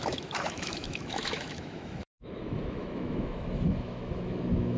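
Wind on the microphone over shallow lagoon water, with scrapes and rustles of hands working fishing line and a fish during the first two seconds. After a short cut, a steady low motor hum comes in about four seconds in.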